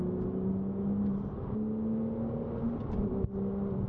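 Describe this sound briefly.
Porsche 987 Cayman S flat-six under throttle through its modified exhaust.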